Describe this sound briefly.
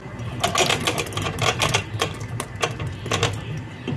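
Kumquats being tipped from a glass bowl into a steel pot of hot sugar syrup: a run of irregular sharp clicks and plops, some single and some in quick clusters, as the fruit drops in and knocks together.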